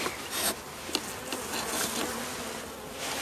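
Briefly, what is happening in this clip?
Honeybees buzzing in an open hive, a steady low hum, with a few light knocks and rustles of the hive being handled.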